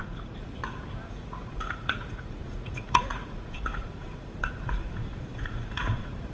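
Pickleball rally: a composite paddle striking the hard plastic ball, a string of sharp, irregularly spaced pops, the loudest about two and a half seconds in.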